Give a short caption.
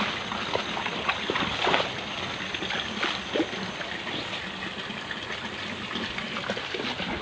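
Steady trickle and gurgle of water running into a small fish pond, with a few splashes at the surface.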